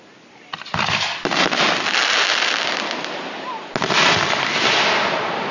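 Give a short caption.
Aerial fireworks shells bursting.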